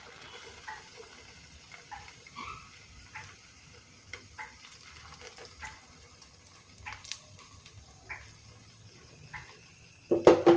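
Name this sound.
frying food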